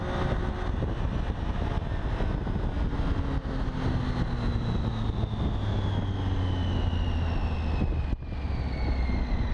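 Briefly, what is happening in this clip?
2016 Triumph Tiger 800 XCA's inline-three engine through a new Leo Vince aftermarket exhaust, heard from the rider's seat. It accelerates through several quick upshifts, pulls steadily, eases off to slow down.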